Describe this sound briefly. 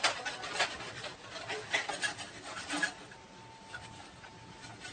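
Rubbing and scraping with scattered clicks as a RAM stick is cleaned by hand.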